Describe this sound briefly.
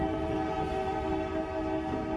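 CSX freight train rolling slowly past, its wheels clicking over the rail joints, while the diesel locomotive's multi-note horn sounds four blasts.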